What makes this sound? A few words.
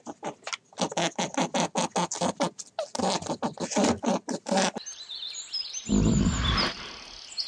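rabbit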